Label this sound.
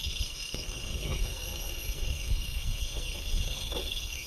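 insects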